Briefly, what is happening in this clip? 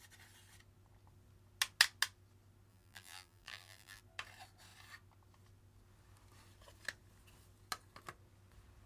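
Pressed eyeshadow being crushed and scraped out of a plastic palette with a stick tool: several runs of quick, fine scratching.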